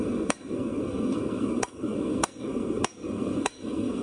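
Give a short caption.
Hand hammer striking a red-hot steel wood rasp held in tongs on a round post anvil.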